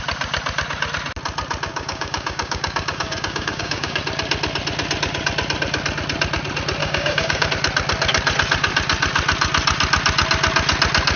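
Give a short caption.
Single-cylinder diesel engine of a HINOTA HG Gold 155 DI two-wheel walking tractor running under load while it pulls a plough through dry soil.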